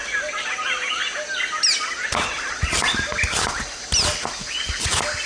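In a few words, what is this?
knocking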